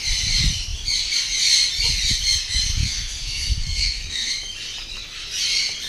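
Suncheek green-cheeked conures calling continuously in a high-pitched, harsh chatter, over low irregular bumps.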